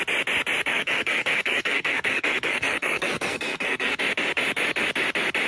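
Spirit box radio sweep: a steady hiss of radio static, chopped into short slices about eight times a second as the device scans through stations.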